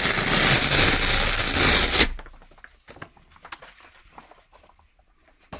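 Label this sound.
velcro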